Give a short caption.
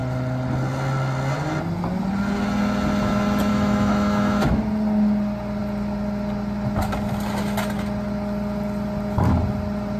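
Heil rear-loader garbage truck idling.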